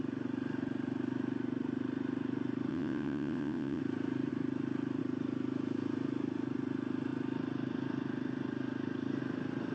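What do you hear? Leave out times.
Kymco quad (ATV) engine running as it is ridden over a dirt track.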